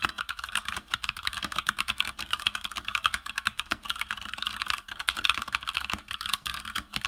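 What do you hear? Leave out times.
Fast, continuous typing on a Keychron K14 mechanical keyboard with Keychron Mechanical Brown switches, which are tactile rather than clicky.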